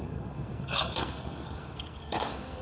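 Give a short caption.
Tennis racquets striking the ball in a serve and the rally that follows.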